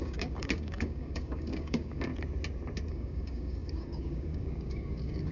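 Fishing boat's engine rumbling steadily, with scattered sharp clicks and taps from handling on deck in the first few seconds as a caught fish is picked up.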